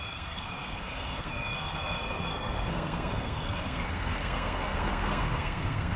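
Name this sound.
engine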